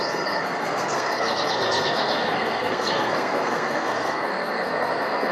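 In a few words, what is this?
bird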